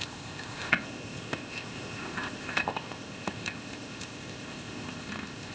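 Metal ladle clinking and scraping against a cast-iron camp pot as stew is ladled out: a few sharp, scattered clinks, the loudest about a third and halfway through, over a steady low hiss.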